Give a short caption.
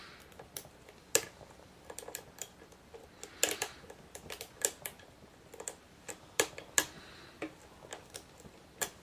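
Steel lock pick and tension wrench working in the keyway of a Master Lock No. 570 padlock: irregular sharp metallic clicks and ticks as the pick works the pins.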